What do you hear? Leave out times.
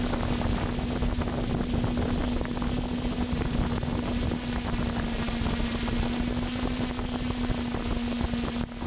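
Camera drone's electric motors and propellers, heard from the aircraft's own onboard camera: a steady hum that wavers slightly in pitch, over a constant rushing noise of airflow.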